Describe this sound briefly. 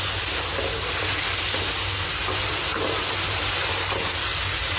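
Mutton pieces and halved tomatoes sizzling in a karahi, stirred with a metal spoon that scrapes and clinks against the pan now and then.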